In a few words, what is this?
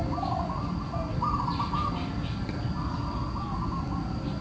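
bird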